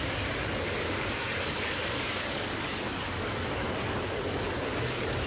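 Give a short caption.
BNSF double-stack intermodal freight cars rolling past close by: a loud, steady sound of steel wheels running on the rails.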